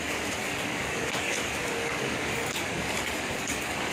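Aluminium foil wrapper of an egg roll crinkling faintly in the hands as it is peeled back, a few scattered sharp crinkles over a steady hiss.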